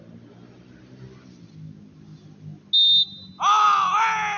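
A short, shrill whistle blast about three seconds in, then a man's loud, drawn-out shouted call, wavering in pitch, as a handler lifts a hen pigeon to call the racing pigeon down to the board.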